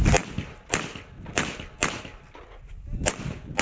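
Pistol fired six times in quick strings at a practical-shooting stage: single shots, then two pairs about half a second apart, with a pause of over a second in the middle, each crack followed by a short echo.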